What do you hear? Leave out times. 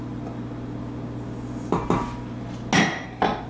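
A spatula knocking and scraping against a measuring cup and a stainless-steel mixing bowl as sour cream is scraped out.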